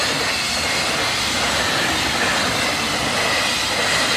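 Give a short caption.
Long container freight train passing a level crossing at speed, its wagons clattering rhythmically over the rails.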